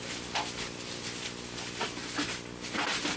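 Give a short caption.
Bubble wrap crinkling and rustling in the hands as it is unwrapped from a boxed doll: scattered crackles.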